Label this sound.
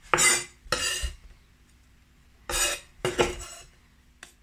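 knife chopping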